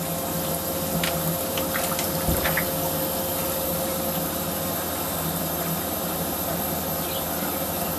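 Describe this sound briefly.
Water running steadily, with a constant motor hum under it.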